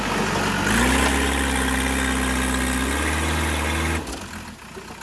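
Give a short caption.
JCB 3DX backhoe loader's diesel engine running under load, revving up and dropping back again and again as the loader bucket is driven, lifted and dumped.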